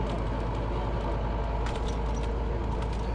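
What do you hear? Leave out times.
Inside a moving city bus: steady engine and road rumble with a steady whine from the drivetrain, and light rattles from the cabin.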